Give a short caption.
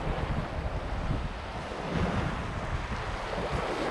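Small Black Sea waves breaking and washing up a sandy beach, with wind buffeting the microphone.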